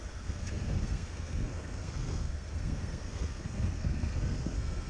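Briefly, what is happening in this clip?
Honda NC750X's parallel-twin engine running as the motorcycle rides over a rocky, loose-stone track, a steady low rumble. Frequent short knocks and clatter come from stones under the tyres and the suspension.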